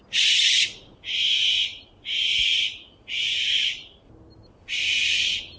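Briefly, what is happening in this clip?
Australian masked owl calling.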